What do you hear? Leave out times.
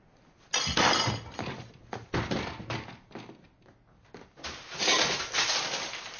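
A salt dispenser worked hard and fast over a breakfast plate.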